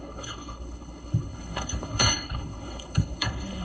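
A spoon stirring soup in a stainless steel stockpot, knocking against the pot several times; the loudest knock, about halfway through, rings briefly.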